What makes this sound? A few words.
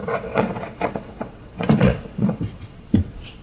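cable plug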